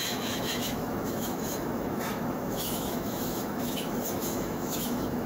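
Light, uneven hand-tool rubbing strokes against the nose of a balsa rubber-powered model airplane fuselage, shaping its 1/16 plywood doubler and blending it flush to the balsa.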